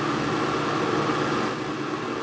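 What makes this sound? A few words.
microphone noise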